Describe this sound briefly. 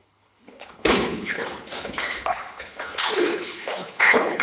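Table tennis rally.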